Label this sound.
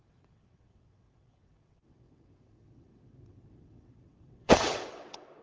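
rifle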